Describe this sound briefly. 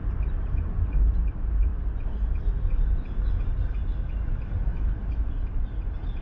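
Steady road and wind rumble from a moving vehicle, heavy in the low end.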